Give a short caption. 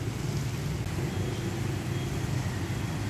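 Steady roadside traffic noise from motorbikes and cars running past.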